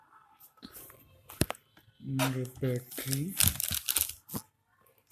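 Handling noise as a laptop is turned over and moved: crinkling rustles and sharp clicks. A short stretch of voice comes in about two seconds in.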